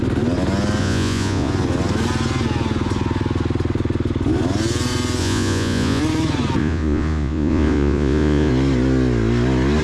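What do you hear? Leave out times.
Dirt bike engine running at low speed on a technical trail, its revs swelling and dropping repeatedly as the throttle is worked.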